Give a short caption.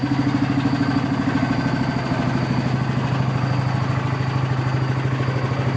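Yamaha G2 golf cart's gas engine idling steadily, with a low even hum.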